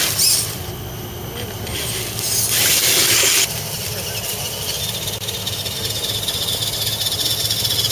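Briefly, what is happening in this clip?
HSP Pangolin electric RC rock crawler's motor and gears whining high and wavering, growing louder as the truck comes closer. Two short bursts of hiss come before the whine.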